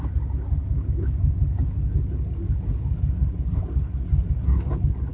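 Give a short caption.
Low, unsteady rumble aboard a boat on open water, with wind on the microphone and a few faint knocks.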